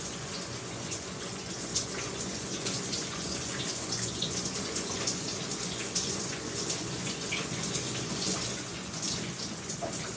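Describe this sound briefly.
Shower running steadily, its spray pattering onto a person and the tub.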